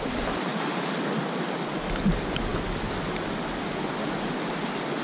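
Small creek pouring over a low rock ledge into a pool: a steady rush of flowing water, with one brief low sound a couple of seconds in.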